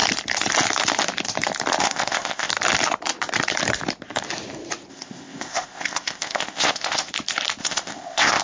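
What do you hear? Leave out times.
Metallic foil wrapper of a 1991 Fleer Ultra baseball card pack crinkling and tearing as it is opened by hand. The crackling comes in bouts, with two short pauses.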